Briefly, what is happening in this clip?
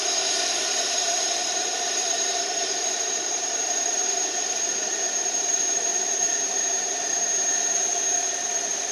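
Pratt & Whitney PW4000-series turbofans of an Airbus A330-300 at low power on the ground: a steady high-pitched whine with a thin piercing tone on top, and the mid-range engine drone not sounding.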